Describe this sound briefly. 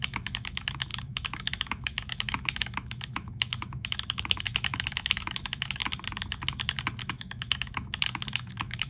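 Mechanical keyboard with vintage Cherry MX Black linear switches on an aluminium plate, with thick PBT keycaps, typed on quickly in a steady stream of key clacks.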